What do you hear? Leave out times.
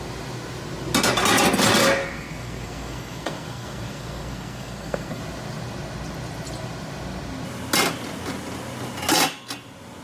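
Glass tumblers and a glass jar clinking against each other and a stainless-steel tray.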